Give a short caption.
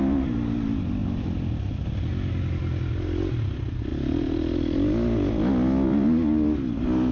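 Motocross bike engine being ridden hard on a dirt track, revving up and dropping back again and again as the rider accelerates, shifts and eases off for the turns.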